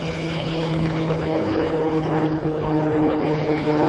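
Boat motor running steadily with an even, low hum.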